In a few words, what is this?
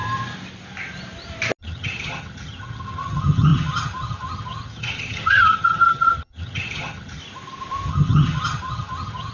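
zebra dove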